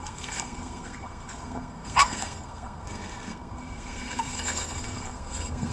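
Chinchilla mother and newborn kits shuffling faintly in hay, with one brief, sharp squeak from a kit about two seconds in.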